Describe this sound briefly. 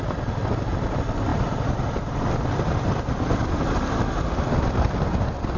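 Motorcycle riding at speed: a steady rush of wind on an action camera's microphone over the running engine.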